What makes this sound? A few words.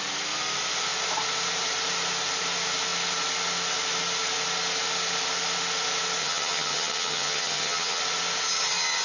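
table saw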